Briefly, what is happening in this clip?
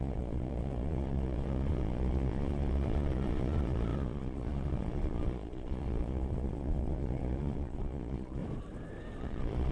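Wind from a paraglider's flight buffeting the camera microphone: a loud, gusty low rumble that swells and eases throughout.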